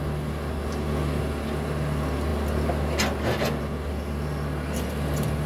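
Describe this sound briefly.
Hitachi 110 hydraulic excavator's diesel engine running steadily under load as the machine digs and swings.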